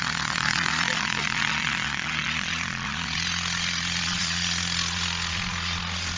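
Four-wheeler (ATV) engine running steadily as it tows an inner tube across snow, with a steady hiss over it.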